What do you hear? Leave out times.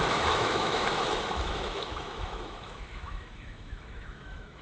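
A person jumping into a swimming pool, slowed to half speed.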